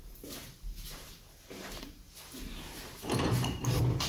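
Soft footsteps on a laminate floor, then a louder clatter near the end as an interior door is pushed open.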